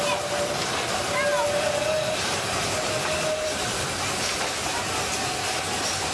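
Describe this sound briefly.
Narrow-gauge railway carriage running along the track, its wheels clattering on the rails.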